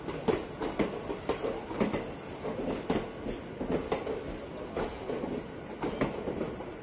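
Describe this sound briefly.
Passenger coaches of an Indian Railways express rolling past as the train departs, their wheels clacking over the rail joints in a steady run of knocks over a low rumble.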